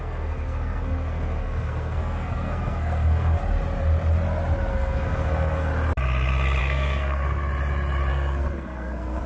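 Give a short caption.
Diesel tractor engine running hard under load, hauling a loaded trolley through soft sandy soil. The engine speed rises and falls, and the sound changes abruptly a few times.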